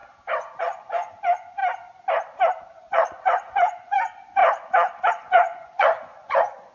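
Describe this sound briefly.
A scent hound giving voice on a hare's trail.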